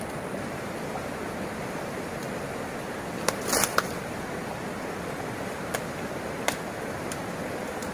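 Steady rushing background noise, with a quick cluster of sharp clicks or knocks about three and a half seconds in and two more single clicks a few seconds later.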